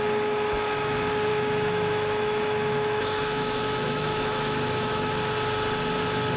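Jet JBOS-5 oscillating spindle sander running with a shop vacuum pulling on its dust port, a board edge held against the 2-inch sanding sleeve. A steady motor whine over a broad hiss, with a slow, regular pulsing underneath.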